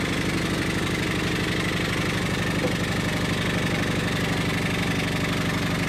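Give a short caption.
Antique Bumsted and Chandler high-speed steam engine running wide open at about 800 RPM and driving a Johnson & Phillips dynamo, which is putting out voltage.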